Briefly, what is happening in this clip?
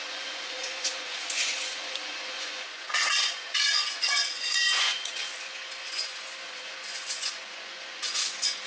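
Metal clinks and taps in short clusters of a few strokes each, each with a brief ring: hand tools on metal parts being worked or handled.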